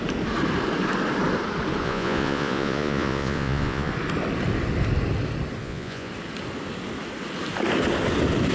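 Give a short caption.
Surf washing onto a sandy beach, with wind buffeting the microphone.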